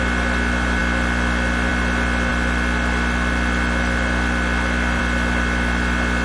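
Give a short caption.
Steady electrical hum with a buzzy edge and a thin high whine above it, never changing in level or pitch.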